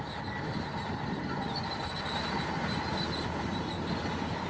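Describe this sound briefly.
Komatsu crawler bulldozers at work.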